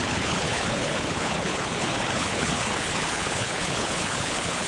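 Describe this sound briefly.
Shallow mountain stream rushing over rocks beside a dripping waterfall, a steady even rush of water.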